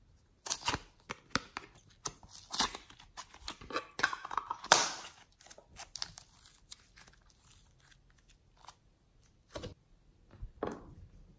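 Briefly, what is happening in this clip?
Fingers pressing and poking soft, thick slime in a glass tray, making irregular sharp crackling and popping clicks from trapped air.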